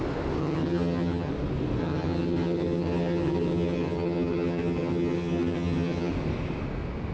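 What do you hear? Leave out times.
Wind rushing over the microphone of a camera on a moving bicycle, with road noise, a steady low rumble.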